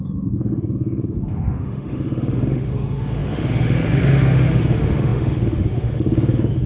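Motor scooter engine approaching and passing close by. It is loudest about three and a half to four and a half seconds in, then eases.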